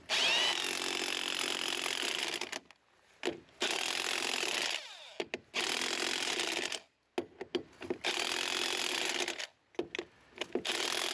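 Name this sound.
power tool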